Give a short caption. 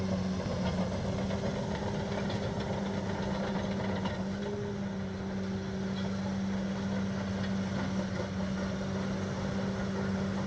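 Caterpillar D6R Series 3 crawler dozer's diesel engine running at a steady high speed as the machine drives.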